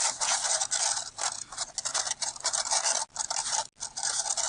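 Sheets of colored paper rustling and scraping as hands handle them and press a glued-on paper piece down onto a paper mask, in short, uneven scratchy strokes.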